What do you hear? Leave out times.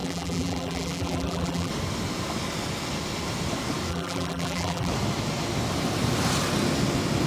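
Motorcycle under way: steady engine drone mixed with road and wind noise, with a few brief surges as other traffic goes by.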